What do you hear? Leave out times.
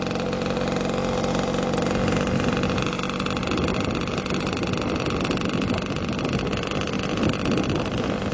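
An engine running steadily: a constant drone with a faint held tone.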